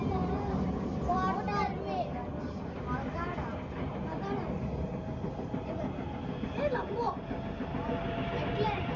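Steady running noise of a Singapore MRT C751B train, heard from inside the carriage: a continuous rumble of wheels on rail and traction motors under way. Passengers' voices come and go over it.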